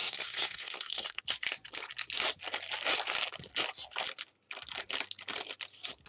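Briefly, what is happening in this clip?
A foil trading-card pack wrapper being torn open and crinkled by hand: a dense run of crackling rustles and tears.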